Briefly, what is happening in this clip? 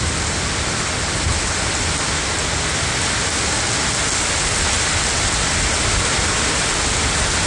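Torrential rain pouring steadily in a severe thunderstorm, with a low rumble swelling now and then beneath it.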